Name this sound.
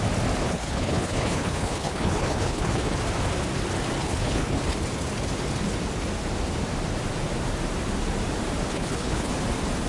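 waterfall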